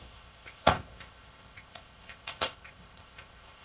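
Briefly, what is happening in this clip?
Scattered, irregular clicks and sharp metallic clacks of small metal clamps and tools being handled and set into a hand-lever bench punch press, with a few louder knocks among the lighter ticks.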